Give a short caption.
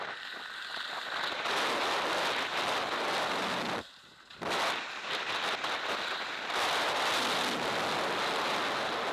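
Loud rushing wind over a moving skier's camera microphone, mixed with the hiss and scrape of skis on hard-packed snow.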